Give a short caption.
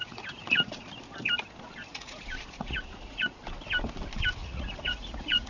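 Young coturnix quail peeping.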